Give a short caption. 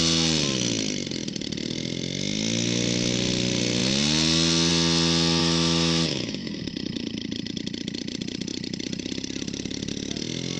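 Giant-scale RC plane's engine and propeller running on the ground.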